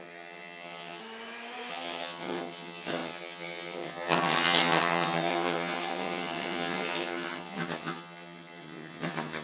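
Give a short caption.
Rally cars driven hard through corners one after another, engines revving up and down with tyres squealing and a few sharp cracks.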